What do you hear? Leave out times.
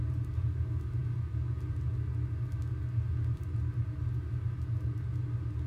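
Fried rice sizzling on a teppanyaki iron griddle.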